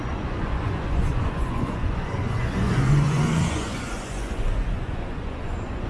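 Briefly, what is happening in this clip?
Road traffic on a city street: a steady rumble of passing cars and larger vehicles.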